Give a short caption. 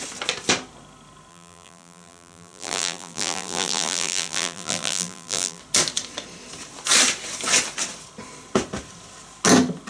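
Paper letters and envelopes rustling and crackling as they are handled, in irregular clusters of short crisp sounds.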